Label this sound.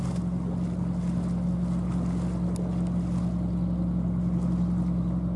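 boat engine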